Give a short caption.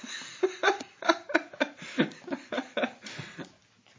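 Doberman puppy and corgi play-fighting.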